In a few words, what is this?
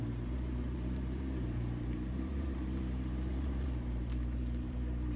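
car engine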